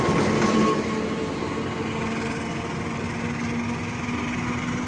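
A CC206 diesel-electric locomotive running light past at close range, its wheels clicking over the rail joints in the first second, then a steady diesel engine drone.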